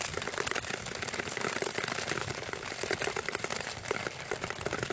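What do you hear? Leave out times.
Nordic tour skates gliding and scraping across clear lake ice, with a continuous dense crackle of small clicks and ticks from blades and ski-pole tips striking the ice.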